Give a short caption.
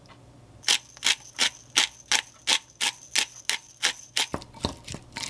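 Fork and wooden spatula mashing avocado in a glass mixing bowl, knocking and scraping against the glass in sharp, uneven clicks over a low steady hum.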